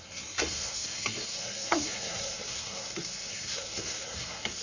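Omelette frying and sizzling in a non-stick pan while a slotted spatula presses and scrapes it, with about five sharp taps of the spatula against the pan, the loudest about two seconds in.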